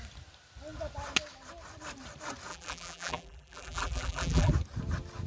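Hand saw cutting a wooden plank, with a few knocks at first and then a steady run of even back-and-forth strokes from about a second in, loudest near the end.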